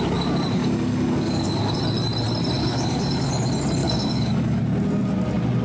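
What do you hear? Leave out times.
Leopard 2 main battle tank driving through shallow water: a loud, steady rumble of engine and tracks.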